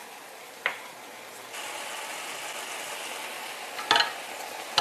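Spinach and leeks in a stainless steel frying pan starting to sizzle again from about two seconds in, a steady hiss as the pan regains its heat after the cold spinach cooled it. There is a short click about a second in and two brief knocks near the end.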